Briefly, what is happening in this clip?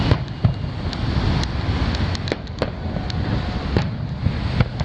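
Aerial firework shells launching and bursting: a string of irregularly spaced sharp booms and cracks over a steady low rumble.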